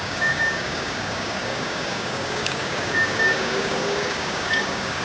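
Steady street noise of traffic and running engines, with a few short high beeps.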